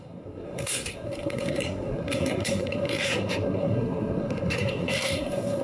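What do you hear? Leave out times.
Unloaded Smith & Wesson SD40 VE pistol worked by hand: slide, trigger and a newly replaced takedown lever give a series of irregular sharp metallic clicks and snaps.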